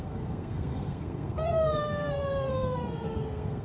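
A woman's voice gives one long, high-pitched whine that slides slowly downward for about two seconds, starting about halfway through. Under it runs the steady road rumble inside a moving car.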